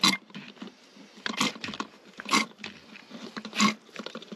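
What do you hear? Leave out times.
Hammer blows on a steel punch, driving a key out of the disc mower's gearbox bevel gear.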